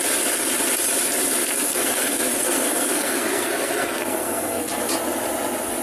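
Chopped cabbage and potato sizzling in an aluminium kadai while being stirred with a metal spatula. About three seconds in the high hiss drops as the pan is covered with its lid, and two sharp metal clinks come near the end.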